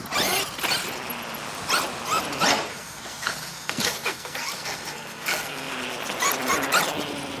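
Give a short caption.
Traxxas E-Revo 2.0 RC monster truck's electric motor whining up and down in pitch as it speeds up and slows. The truck also makes repeated sharp knocks and thumps.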